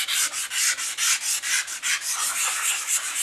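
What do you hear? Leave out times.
Hand sanding of dried smoothing filler with a P150 abrasive foam pad.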